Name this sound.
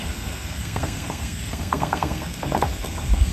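frying pan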